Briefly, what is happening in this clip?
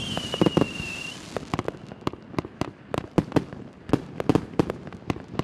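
A 137-shot mixed-calibre firework cake (battery) firing.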